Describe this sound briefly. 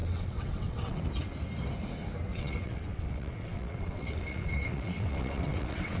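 Honeybee swarm buzzing, under a steady low rumble of wind on the microphone. A thin high whine comes and goes over it.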